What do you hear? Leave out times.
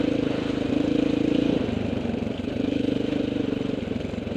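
Off-road trail motorcycle engine running under way, its revs rising and falling with the throttle.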